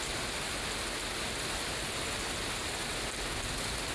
Beitou - thunderstorms
thunderstorms, Sony PCM D50 + Soundman OKM II